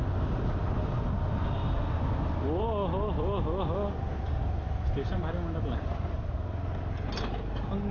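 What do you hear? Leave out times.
Steady low rumble of wind and road noise from a moving vehicle in street traffic.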